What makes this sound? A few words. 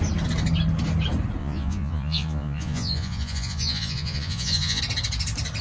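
bird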